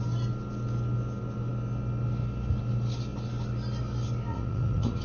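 Soft brushing and rubbing as floured hands pat and spread flour over pieces of dumpling dough, a few faint rustles, the clearest about two and a half seconds in and near the end, over a steady low hum.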